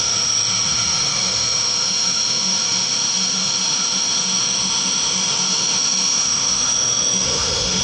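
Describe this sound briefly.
Skyfire SVM1 CNC milling machine running a carbide end mill through an aluminium block: a steady high spindle whine with cutting noise underneath.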